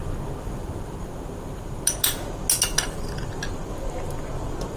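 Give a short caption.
A spoon knocking and clinking against a portable blender's plastic jar as yogurt is spooned in: a few separate clicks.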